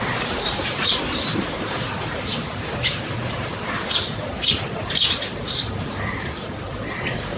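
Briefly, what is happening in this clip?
Sparrows chirping.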